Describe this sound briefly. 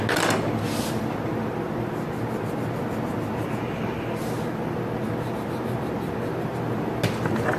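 A wooden ruler and pencil handled on paper.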